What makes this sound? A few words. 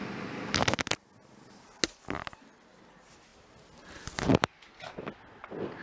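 dog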